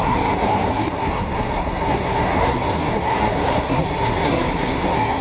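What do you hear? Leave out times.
Sodi kart's engine running hard under the onboard camera.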